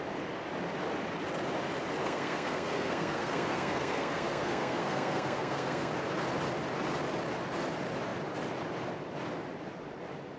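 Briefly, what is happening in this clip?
Electric passenger train crossing a steel truss railway bridge.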